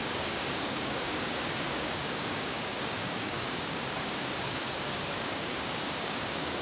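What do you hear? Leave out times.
Steady, even rushing noise with no distinct knocks, voices or tones.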